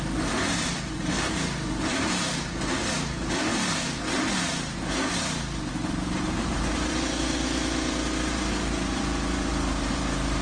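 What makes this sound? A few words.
race car engine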